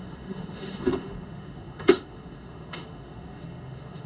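A steady low rumble of kitchen background noise, with three short sharp clicks about a second apart, the loudest about two seconds in.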